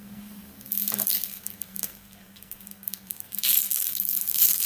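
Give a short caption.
A wrapper crinkling and tearing as it is pulled off a wedge of blue cheese by hand.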